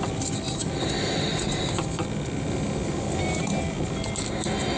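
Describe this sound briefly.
Small plastic building bricks being handled and snapped together: irregular sharp clicks and light clatter, some in quick clusters, over a faint steady background hum.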